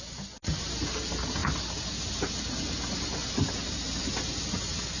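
Steady high hiss with a few faint knocks of a kitchen knife on a plastic cutting board as raw chicken legs are cut.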